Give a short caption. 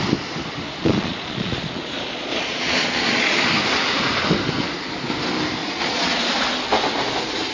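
Road traffic on slushy, snow-covered streets: a continuous tyre hiss that swells and fades as vehicles pass.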